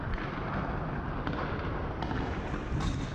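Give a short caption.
Ice hockey practice on the rink: skates scraping across the ice, with repeated sharp cracks of sticks striking pucks.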